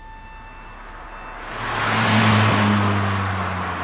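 A car passing by: a rush of engine and tyre noise with a low engine hum that swells through the middle and fades away toward the end.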